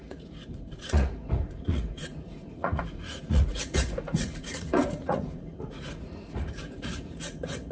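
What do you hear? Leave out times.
Kitchen knife paring the skin off an eddo (taro corm) in quick repeated scraping strokes.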